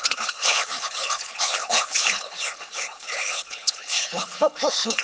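A person eating noisily: busy chewing and smacking, then a quick run of short grunting hums in the last second and a half.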